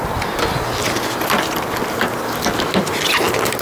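Handling noise from a handheld camera on the move: a quiet steady background hiss with a few scattered soft clicks and taps.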